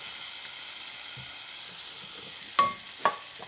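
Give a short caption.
Onions and mixed vegetables, with chicken broth and heavy cream just poured in, sizzling in a hot pan on the stove as a steady hiss.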